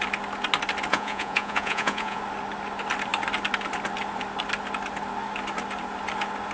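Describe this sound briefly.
Typing on a Memorex TS-1000 Spillproof keyboard: keys clicking in quick runs broken by short pauses, over a steady low hum.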